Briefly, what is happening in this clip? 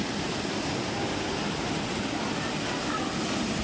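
Waterfall rushing steadily, a constant even roar of falling water.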